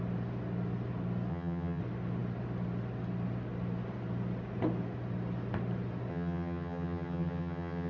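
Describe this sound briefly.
Steady low hum of an ice cream roll machine's refrigerated cold plate running.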